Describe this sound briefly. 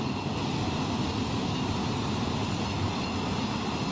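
Freight train of cement tank wagons passing close by: a steady, loud noise of steel wheels running on the rails.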